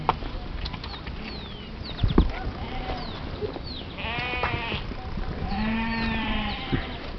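Sheep bleating, twice: once about halfway through and again a second and a half later, each call wavering and held about a second. Short high falling chirps and a couple of faint knocks come in between.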